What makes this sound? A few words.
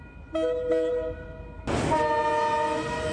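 train horn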